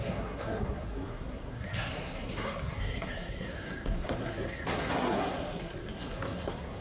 Via Cardinale Dusmet, Catania CT, Italy - Fish Market
Fish Market under the railway, cleaning of the place.
21 March